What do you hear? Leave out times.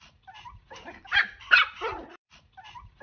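Small white Pomeranian puppy yapping in short bursts of several quick high-pitched yaps, each ending in a lower bark.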